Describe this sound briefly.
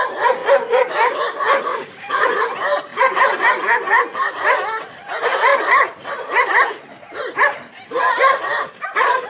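Two large white dogs barking and yelping at each other as they tussle, almost without a break.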